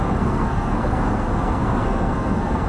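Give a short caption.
Cessna 172 cockpit noise on a gusty crosswind landing: a loud, steady rumble of the engine and the air rushing past.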